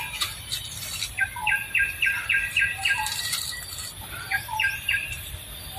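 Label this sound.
bird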